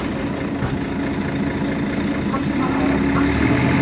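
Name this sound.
bus engine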